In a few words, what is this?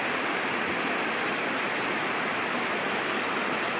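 pool water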